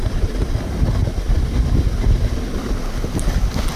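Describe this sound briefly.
Sled runners scraping and rumbling over packed snow at speed, with wind noise on the microphone.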